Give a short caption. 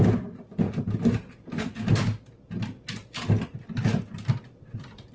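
Irregular knocks and clatters of things being handled on a kitchen counter, coming in quick clusters throughout.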